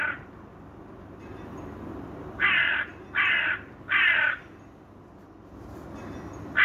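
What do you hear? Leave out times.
Crow cawing.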